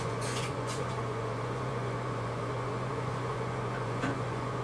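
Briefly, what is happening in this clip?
Steady low hum of a bathroom exhaust fan.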